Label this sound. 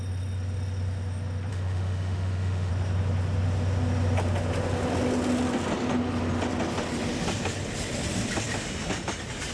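diesel locomotive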